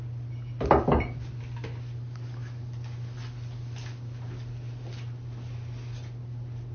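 Brief clatter of hard objects being handled on a workbench about half a second in, then a few faint knocks, over a steady low hum.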